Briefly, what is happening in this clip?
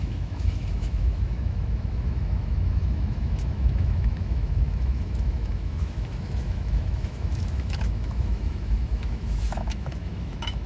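Car driving slowly: a steady low rumble of engine and tyres.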